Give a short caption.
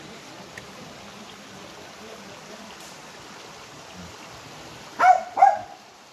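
Small waterfall and stream running steadily over rock.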